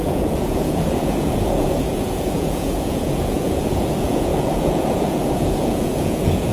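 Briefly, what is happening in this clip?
Steady rumble of an R142 subway car running between stations, heard from inside the car.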